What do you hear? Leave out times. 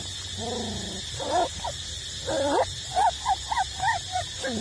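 Young puppies whining and yelping in short, pitch-bending calls.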